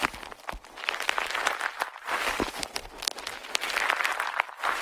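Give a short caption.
Plastic bubble wrap crinkled, rubbed and crumpled by hand close to the microphone, making dense, irregular crackling.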